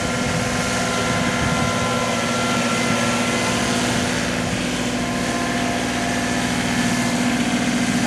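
John Deere 2038R compact tractor's three-cylinder diesel engine running steadily as the tractor pushes dirt with its front loader, heard at a distance.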